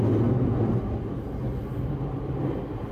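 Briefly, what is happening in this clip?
E231-1000 series electric train with Hitachi IGBT-VVVF control, heard from inside a motor car while running: a steady rumble of wheels on rail with faint steady motor and gear tones.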